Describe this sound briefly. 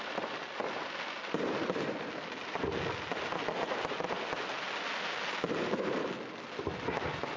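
Aerial firework shells bursting, with dense rapid crackling and bangs.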